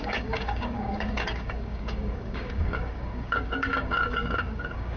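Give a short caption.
Light metallic clicks and clinks of a tin can, steel wire and pliers being handled as the wire is bent over to lock it.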